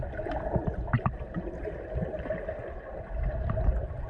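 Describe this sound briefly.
Muffled underwater water noise picked up through a submerged action camera's housing in a river: gurgling and low rumbling, with scattered knocks.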